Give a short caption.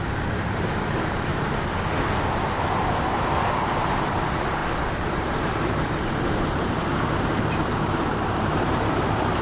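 Small diesel shunting locomotive running past with a steady low engine rumble while hauling a passenger carriage. After the engine fades, the carriage wheels click over the rail joints.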